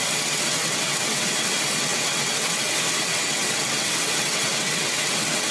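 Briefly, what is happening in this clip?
Four-way cross fogger nozzle spraying pressurised water as fine mist, a loud steady hiss.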